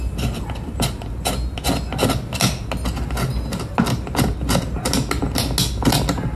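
Irregular clicks, taps and light scrapes of a hard plastic primer-bulb back plate being handled and rubbed against the bench, while it is checked for a flat surface after its rib was ground off. One tap about two seconds in is the loudest, and the clicks come more often near the end.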